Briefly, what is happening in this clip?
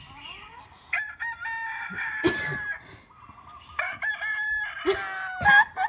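Recorded rooster crowing and clucking played from an iPhone's speaker: a run of repeated calls, broken by a few sharp knocks.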